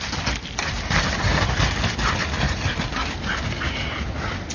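Footsteps crunching in snow: a quick, irregular run of crunches over a low rumble.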